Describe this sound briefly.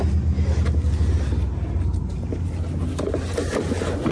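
A vehicle engine runs steadily nearby.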